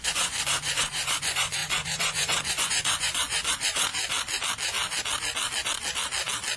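Scribbling sound of a writing tool scratching rapidly back and forth on a surface, about five strokes a second, accompanying hand-drawn title letters.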